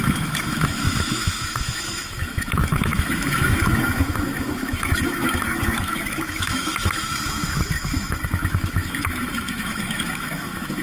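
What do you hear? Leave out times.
Underwater sound heard through a camera's waterproof housing on a dive.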